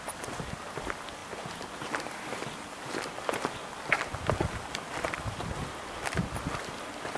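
Footsteps of a person walking on a paved street, quiet and uneven, with short clicks and soft thumps.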